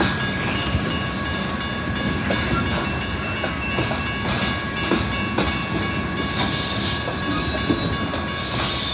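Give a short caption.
Freight train cars rolling past close by, a steady rumble with wheels clicking over rail joints.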